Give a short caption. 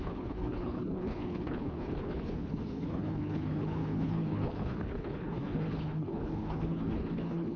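Yamaha EX Sport WaveRunner's 1049 cc three-cylinder four-stroke TR-1 engine running under way.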